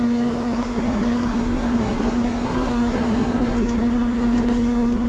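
Sawmill carriage hydraulic system cranked up and running with a steady hum over a low rumble. It is a short test run to see whether tightening the set screws on a leaking hydraulic valve has stopped the leak.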